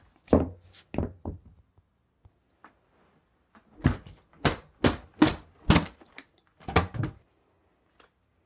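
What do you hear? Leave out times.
A series of sharp knocks and thuds from hands striking objects, coming in a few bursts of several hits each with quiet gaps between.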